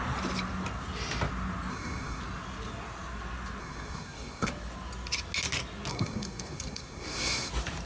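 Light clicks and taps, the loudest about halfway through with a quick cluster after it, and soft rustling: a hand handling a spiral-bound watercolour pad.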